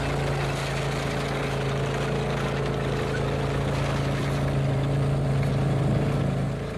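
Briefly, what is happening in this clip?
Engine of a stand-on mini track loader (compact tracked skid steer) running steadily at a constant speed, a steady hum with a noisy clatter over it.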